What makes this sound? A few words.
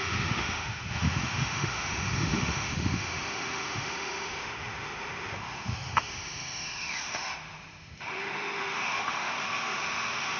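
toy excavator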